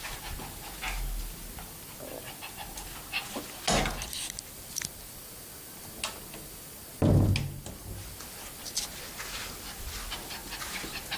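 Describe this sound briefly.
A small pet animal moving about close to the microphone.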